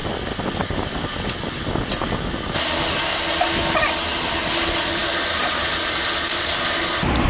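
Steady hiss with a few sharp metallic clicks from a socket wrench working the engine-guard bolts. The background changes abruptly about two seconds in and again near the end.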